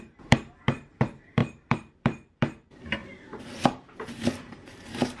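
Cleaver chopping lemongrass stalks on a plastic cutting board: sharp knocks about three a second. About halfway through, the cuts slow and a scraping sound runs between them.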